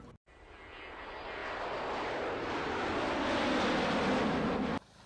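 Loud rushing wind and motorcycle noise on the phone's microphone while riding, building up over about four seconds and cutting off abruptly near the end. It opens with a moment of petrol-pump hum with a few steady tones, then a brief gap.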